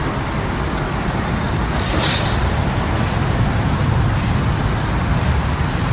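Steady low rumble of distant traffic, with a brief hissing whoosh about two seconds in as a long surf-casting rod is swung through a distance cast and the line flies off the reel.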